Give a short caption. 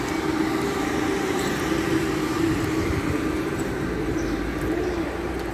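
Street ambience with a steady, low mechanical hum.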